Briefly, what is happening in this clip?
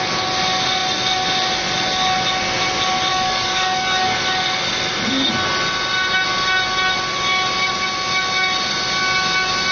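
Router on a Joe's 4x4 Hybrid CNC machine carving a 3D relief into a wooden board. The router motor gives a steady whine, mixed with the rasp of the bit cutting wood.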